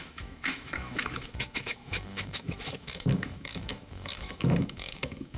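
Irregular clicks and knocks of a Bostitch nail gun's magazine being handled and fitted onto the tool, then screwed down with a hand screwdriver; a few louder knocks come in the second half.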